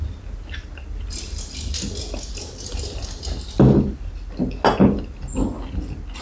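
A person chewing food with a hand over the mouth, with a stretch of soft rustling and two sharp knocks about four and five seconds in.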